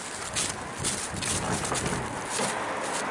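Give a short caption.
Footsteps on dry fallen leaves as a person walks to a car.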